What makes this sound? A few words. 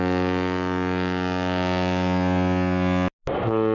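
ship horn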